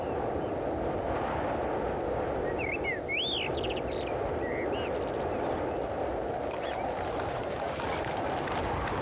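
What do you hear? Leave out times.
Outdoor nature ambience: a steady low rush like wind, with small birds chirping in short scattered calls.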